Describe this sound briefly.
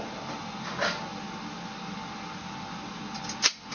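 Metallic clicks and knocks of a CZ75 SP01 Shadow semi-automatic pistol being handled and set down on a metal-topped shooting bench.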